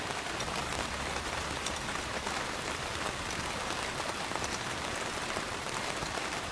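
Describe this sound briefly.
Steady rain falling.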